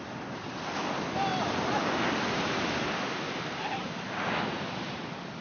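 Ocean surf breaking and washing up a sandy beach, with wind on the microphone. The wash swells about half a second in, surges once more near the end, then fades away.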